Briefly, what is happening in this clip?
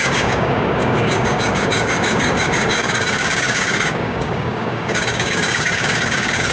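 Hacksaw blade cutting a plywood block clamped in a bench vise, in quick back-and-forth rasping strokes.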